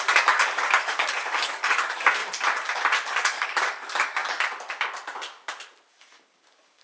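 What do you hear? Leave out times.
Audience applauding.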